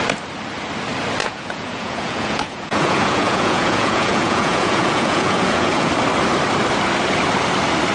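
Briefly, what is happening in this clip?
A mountain stream rushing steadily over rocks.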